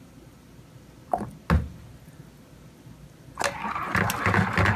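Two sharp knocks a moment apart, then from about three and a half seconds in a busy run of clicks and scraping: utensils tapping and scraping against a container of soap batter while it is worked by hand.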